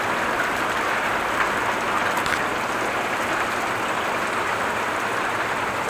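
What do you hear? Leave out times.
Heavy rain pouring down in a steady, dense hiss.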